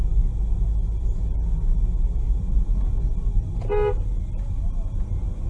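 One short car-horn toot about three and a half seconds in, over the steady low rumble of road and engine noise inside a moving car.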